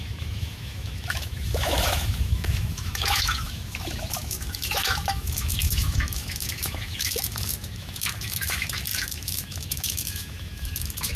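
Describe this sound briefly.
Water dripping and trickling from a wet cast net, with scattered short crackling rustles as the net and grass are handled to pick out fish.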